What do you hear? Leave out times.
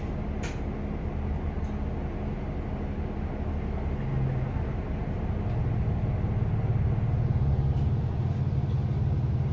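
Cabin of a 2018 New Flyer XD40 diesel city bus.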